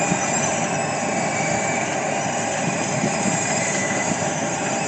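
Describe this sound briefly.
Tesmec 1075BW trencher running under way.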